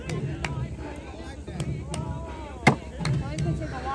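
Cornhole bags hitting a wooden cornhole board: several short, sharp knocks, the loudest about three seconds in. Voices talk faintly in the background.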